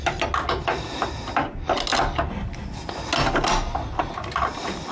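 Handling noise close by: irregular light clicks, taps and rubbing as a hand works a plastic straw in an engine's spark plug hole.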